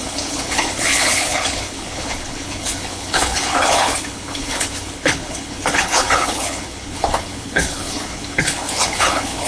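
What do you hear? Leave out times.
Wooden spatula stirring chicken pieces through thick green chili paste in a nonstick pan, with irregular knocks of the spatula against the pan and stretches of scraping.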